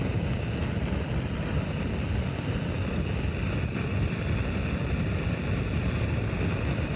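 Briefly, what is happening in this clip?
Handheld gas torch running steadily with a continuous flame noise as it singes the fur off an animal carcass.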